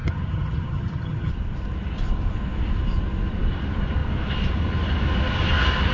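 Approaching BNSF diesel locomotives running under power, a steady engine whine that grows louder toward the end, over a low rumble with wind on the microphone.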